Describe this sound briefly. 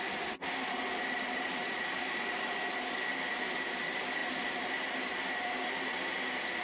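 Wood lathe running with a steady high whine while a gouge shaves the outside of a dry chestnut blank.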